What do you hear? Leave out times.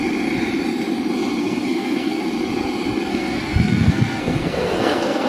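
Gas blowtorch flame running with a steady roar, its tone sweeping down and back up several times as the torch moves. A few short low thumps of wind on the microphone.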